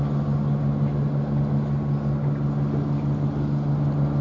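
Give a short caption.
A steady engine drone at a constant pitch and level, with a low hum and several fainter overtones.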